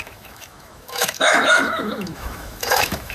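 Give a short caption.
A dog barking several times in short, separate barks.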